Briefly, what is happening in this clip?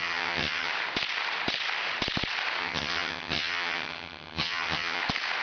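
.22 rimfire rifle fired rapidly, semi-automatic: strings of sharp cracks, dozens in all, with a noisy wash hanging between the shots.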